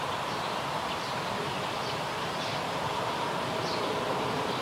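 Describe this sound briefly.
Outdoor nature ambience: a steady hiss of background noise with faint, scattered bird chirps.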